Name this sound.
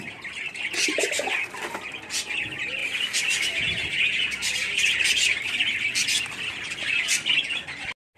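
lovebird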